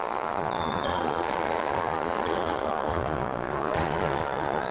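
Squash rally: the ball cracks off racquets and the walls a few times, echoing in the enclosed court, with rubber-soled shoes squeaking on the wooden floor between shots.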